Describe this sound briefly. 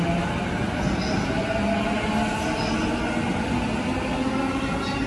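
A JR Chuo Line E233-series electric commuter train running along the platform track, with wheel-on-rail rumble.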